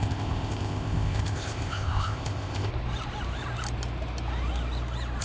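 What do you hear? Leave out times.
Boat outboard motor running at idle with a steady low hum, over a wash of water noise.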